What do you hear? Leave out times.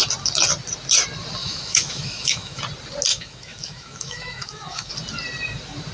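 Close mouth sounds of a man eating rice and meat with his hand: chewing and lip smacking.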